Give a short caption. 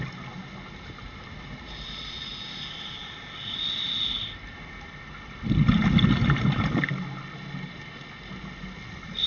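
Scuba diver breathing through a regulator underwater.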